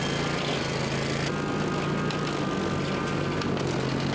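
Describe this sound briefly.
Ride-on lawn mower engine running while cutting long grass.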